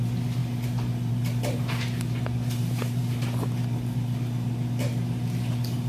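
Steady low room hum, with scattered faint rustles and clicks as sheets of paper are handled.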